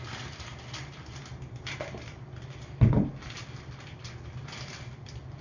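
Light clicks and rustling of a clear plastic container of cotton pads being handled and opened, with one short, loud thump about two and a half seconds in, over a steady low hum.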